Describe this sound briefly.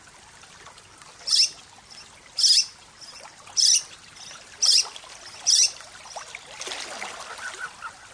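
Stream flowing steadily, with birds calling over it.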